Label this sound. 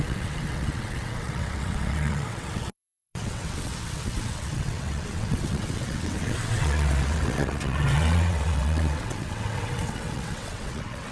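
diesel engine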